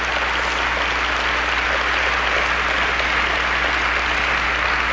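Audience applauding steadily, a dense even clapping with a faint steady low hum underneath.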